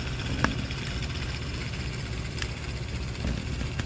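3D-printed pulse motor's heavy rotor of N52 block magnets spinning steadily on its stand: a low, even hum with hiss. A few faint clicks, the sharpest about two thirds of a second in.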